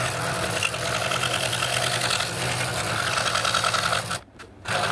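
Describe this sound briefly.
Scroll saw running, its blade going up and down through a taped stack of mahogany, black limba and ash. A steady hum with a rasping cutting noise over it, which cuts out abruptly for a moment several times.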